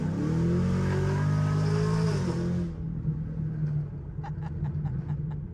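Chevrolet Camaro 1LE engine heard from inside the cabin, its revs climbing under hard acceleration, then falling off as the throttle is lifted. About a second later comes a quick string of sharp pops.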